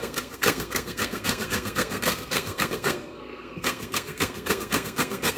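Lemon rind scraped quickly up and down a white plastic box grater while zesting: rapid rasping strokes, about five a second, with a short pause about halfway through.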